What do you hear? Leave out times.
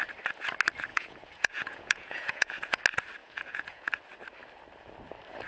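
A mountain bike ridden down a snowy trail, its frame and parts rattling and clattering over the bumps.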